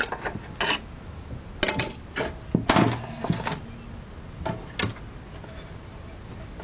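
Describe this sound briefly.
Irregular clicks and knocks of hands handling a Lenoxx Sound BP-103 portable CD boombox.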